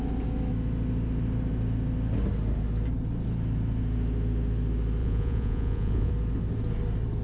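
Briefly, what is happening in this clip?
Komatsu PC75UU-2 mini excavator's diesel engine running steadily under load, heard from inside the open cab while the machine is worked on its new travel pedals.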